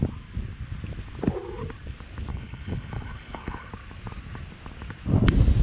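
Wind buffeting the microphone in low rumbling gusts, strongest at the start and again near the end.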